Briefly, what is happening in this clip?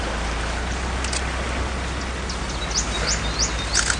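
Open-air riverside ambience: a steady low rumble under a broad hiss, with birds chirping in quick runs of three or four short high notes, several times.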